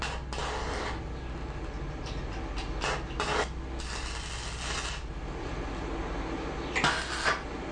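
Steel pipe and bottom disc of a home-made crucible being worked: several short scraping, rasping bursts and a few clicks of metal over a steady low hum.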